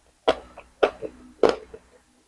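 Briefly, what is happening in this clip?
Close-up chewing of boiled chicken: irregular sharp mouth clicks and small crunches.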